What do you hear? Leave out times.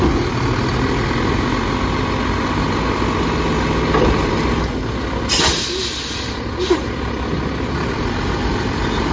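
Mack LEU garbage truck with a McNeilus Atlantic front-loader body running as its forks lift a Curotto-Can over the cab and dump it into the hopper.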